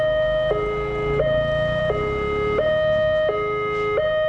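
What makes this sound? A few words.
level crossing siren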